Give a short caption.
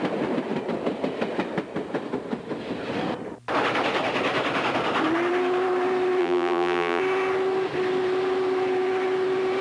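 Steam train running, a steady rushing rumble.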